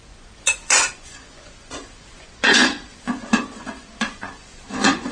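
A metal spoon clinks against a cooking pot, then a metal lid is set onto the pot with a loud clank about two and a half seconds in. More clattering of the pot and lid follows near the end.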